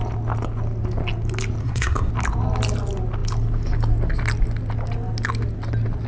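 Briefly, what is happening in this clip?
Close-miked mouth sounds of a person eating rice mixed with dal and vegetable curry by hand: chewing with many small irregular clicks and smacks. A low steady hum runs underneath.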